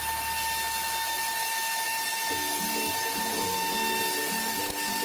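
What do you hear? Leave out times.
CNC Kral router's spindle running with a steady high whine as it carves an MDF sheet.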